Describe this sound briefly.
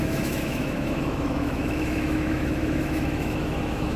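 City street ambience: steady traffic noise.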